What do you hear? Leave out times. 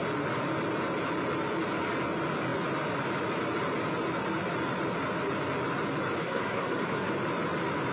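An engine running steadily, an even hum that does not change.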